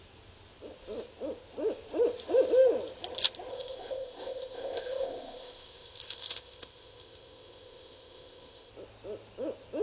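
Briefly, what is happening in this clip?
Barred owl hooting.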